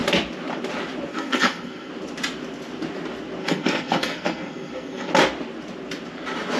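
Hard plastic parts of a cheap egg incubator clicking and knocking against the plastic tub as a part is pushed and fitted into place. The knocks come irregularly, and the loudest is about five seconds in.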